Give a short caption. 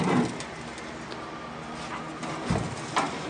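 A few short clunks and scrapes from a rusted steel car fender being handled, over a steady low hum.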